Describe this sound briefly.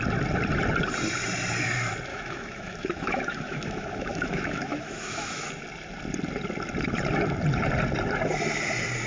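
Scuba breathing through a regulator, heard underwater.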